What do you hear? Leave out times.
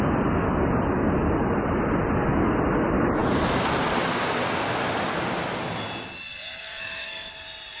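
Jet blast from an airliner's engines at takeoff thrust sweeping over the beach.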